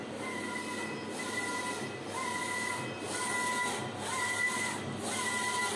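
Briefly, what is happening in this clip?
Textek 60 cm UV DTF printer running: the print carriage shuttles back and forth, its motor whining in short, evenly spaced stretches over a steady mechanical hum.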